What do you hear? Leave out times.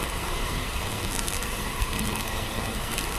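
Steady background hiss with a few sharp clicks from working a computer while switching windows and running a command.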